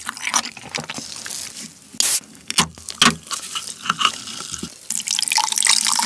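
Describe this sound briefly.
Close-up crunching of pickled chicken-radish cubes being chewed.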